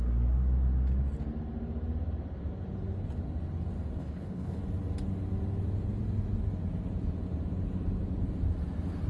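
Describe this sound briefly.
Car driving, heard from inside the cabin.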